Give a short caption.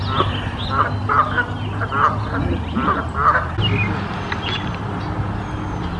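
Several wild birds calling at once.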